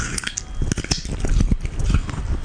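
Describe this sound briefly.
A Samoyed chewing and crunching pieces of fresh coconut meat close to a microphone: a dense, irregular run of sharp crunches and wet mouth clicks.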